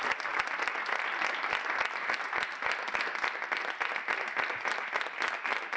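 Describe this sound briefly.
Audience applauding.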